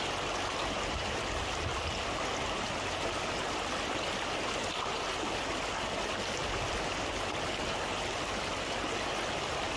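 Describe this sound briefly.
River water flowing, a steady rushing, with a few faint clicks over it.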